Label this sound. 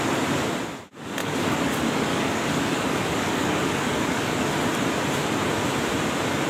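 ambient noise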